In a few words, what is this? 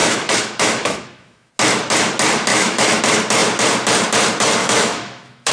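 hammer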